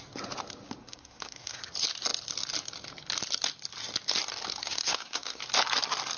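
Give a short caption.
A trading card pack's wrapper being torn open and crinkled. A few light clicks come first.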